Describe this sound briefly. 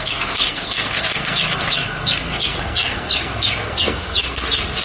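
Charcoal fire crackling in a clay stove.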